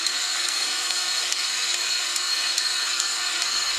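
Milwaukee cordless grease gun running on the trigger, its small motor whining steadily with a light clicking about two to three times a second as it pumps grease into the tanker drawbar's grease nipple.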